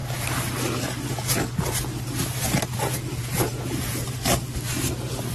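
Stiff-bristled grooming brush swept over a horse's coat in quick, scratchy strokes, about two a second.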